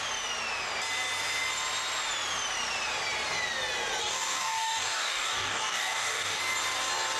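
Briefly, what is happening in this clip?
Table saw running and ripping wooden boards to width. Its whine falls in pitch several times as the blade takes the wood.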